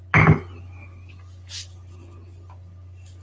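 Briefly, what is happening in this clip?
A ceramic coffee mug set down on a desk with a sharp knock, close to the microphone.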